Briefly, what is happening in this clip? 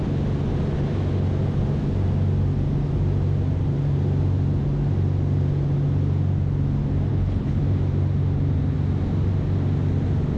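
Twin engines of a Sea Ray 400 Sundancer cruiser running steadily at speed, a low, even drone over the rush of the wake water.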